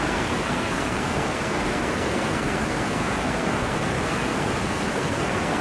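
Steady, even rush of a waterfall, with no separate sounds standing out.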